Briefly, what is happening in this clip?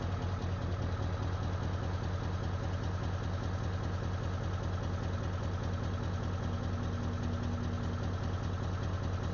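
Scania R500 V8 diesel engine heard through an open, straight-piped exhaust, running loudly and steadily.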